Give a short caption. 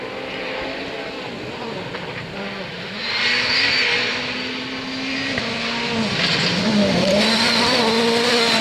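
Rally cars at speed on gravel stages, several separate passes cut together: engines revving hard, with the pitch stepping at gear changes and the sound swelling as each car approaches.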